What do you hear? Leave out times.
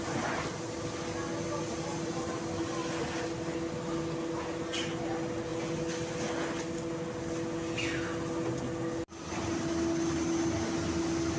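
Plywood mill machinery running with a steady hum, broken by a few short knocks and clatters.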